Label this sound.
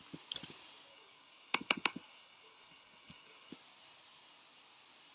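computer mouse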